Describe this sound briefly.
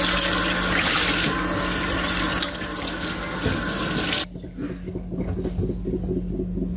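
Kitchen tap running into a stainless steel sink as dishes are rinsed by hand.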